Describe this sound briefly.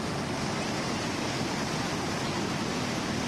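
Steady, loud roar of rushing water from Niagara Falls and the rapids above it.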